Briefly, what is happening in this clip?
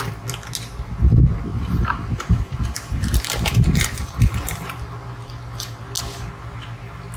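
Handling noise of crochet finishing work on a wallet with a metal frame clasp: scattered small clicks and taps.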